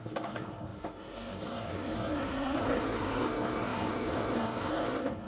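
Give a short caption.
A motor-driven machine runs with a steady hum and hiss.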